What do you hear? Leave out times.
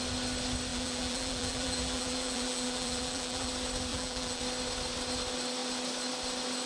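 Farm machinery running steadily.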